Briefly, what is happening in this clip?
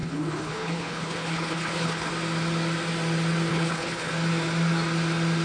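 Drill press motor switched on.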